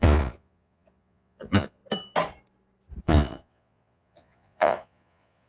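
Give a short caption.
Kitchenware being handled: a string of short, separate clinks and knocks as utensils are rattled in a drawer and a bowl is set down on the stovetop.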